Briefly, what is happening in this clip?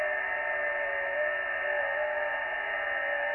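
HF radio receiver audio: a steady band-limited hiss that cuts off above about 3 kHz, with several steady whistling tones from signals in the passband.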